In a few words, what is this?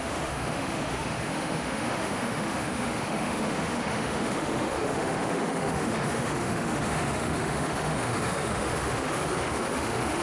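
water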